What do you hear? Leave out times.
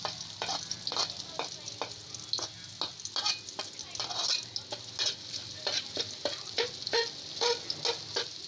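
Chopped garlic sizzling steadily in hot oil in a metal wok.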